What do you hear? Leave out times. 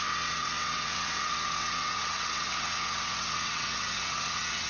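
DeWalt cordless impact driver hammering as it backs a long lag bolt out of a wood stump, with a high whine over the rapid impacts.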